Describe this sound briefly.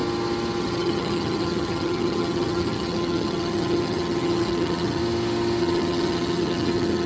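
Electric motor and hydraulic pump of a scrap aluminium hydraulic baler running steadily, an even mechanical hum with several held tones.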